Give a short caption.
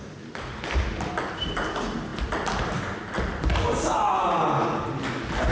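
Table tennis rally: the ball clicking back and forth off bats and table in quick runs of sharp ticks. Between rallies come louder bursts of indistinct voices.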